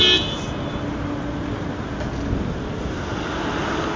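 Road traffic noise with a low rumble of wind, and a short, high-pitched toot like a horn about a quarter of a second in.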